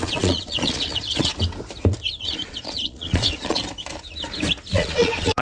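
A brood of young chicks peeping, many short high-pitched calls repeating quickly, with light knocks and rustling as a hand moves among them in a cardboard box.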